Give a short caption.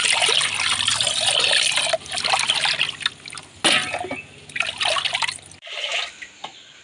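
Water poured over sardines in a clay pot and sloshed and swirled by hand as they are washed, splashing and trickling.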